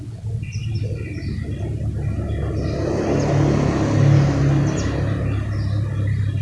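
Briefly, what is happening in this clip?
A vehicle passing unseen.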